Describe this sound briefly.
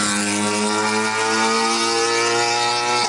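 Small hatchback race car's engine accelerating hard from a standing start, pitch climbing through the gears.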